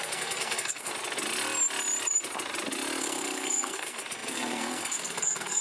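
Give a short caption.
Dirt bike engine running loud and close, with the revs rising and falling.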